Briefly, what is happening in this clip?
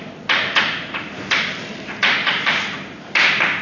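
Chalk writing on a blackboard: quick runs of sharp taps and short scrapes as words are written.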